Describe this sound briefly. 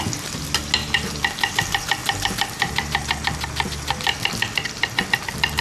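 Chef's knife chopping an onion on a wooden cutting board.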